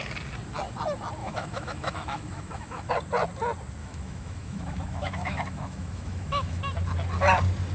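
A flock of domestic geese honking, with short calls coming on and off throughout and the loudest about seven seconds in.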